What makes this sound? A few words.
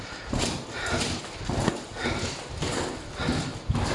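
footsteps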